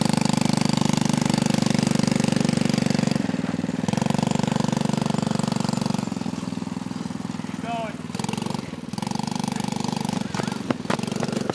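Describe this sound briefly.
Small youth ATV engine running steadily.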